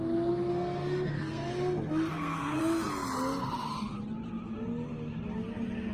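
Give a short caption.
Drift car engines revving hard, their pitch climbing and dropping back again and again, with tyres squealing and scrubbing as the cars slide sideways through the corners.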